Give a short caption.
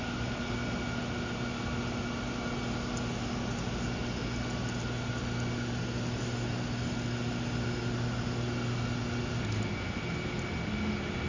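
A steady machine hum with a constant low drone and a faint higher whine.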